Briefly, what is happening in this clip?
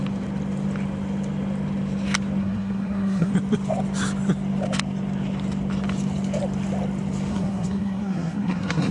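Steady low drone of a running motor, with a few faint clicks scattered through it.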